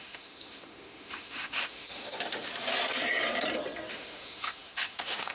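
Steel firebox lid of an Oklahoma Joe offset smoker being shut and handled: metal clanks and scraping, loudest about two and a half to three and a half seconds in, then a few sharp clicks near the end.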